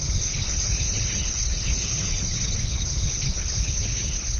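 Night insect chorus of crickets: a steady high shrill with fast pulsed trilling beneath it.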